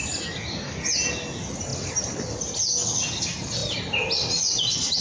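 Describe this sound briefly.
Several small songbirds singing in a morning chorus: quick, high chirps and trills overlapping.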